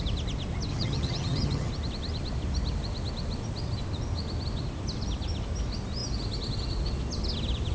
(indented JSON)
{
  "title": "Beaver Pond, Kanata, Ontario, Canada",
  "date": "2010-07-18 11:15:00",
  "description": "World Listening Day, WLD, Beaver Pond, South March Highlands, birds, crickets",
  "latitude": "45.33",
  "longitude": "-75.92",
  "altitude": "93",
  "timezone": "Canada/Eastern"
}